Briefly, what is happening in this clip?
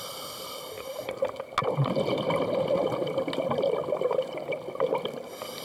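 Scuba diver breathing through a regulator: a hiss on each inhale alternates with the rush of exhaled bubbles. Slow, regular breaths, with five bubbling exhalations.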